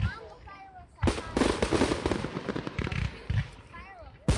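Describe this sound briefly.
Aerial fireworks going off in quick succession.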